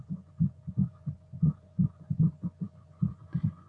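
Soft, irregular low thumps, about four a second, from a stylus tapping and stroking on a pen tablet as handwriting is written.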